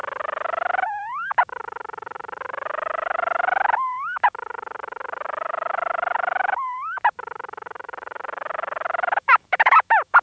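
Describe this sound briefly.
Leach's storm petrel calling close up from its burrow.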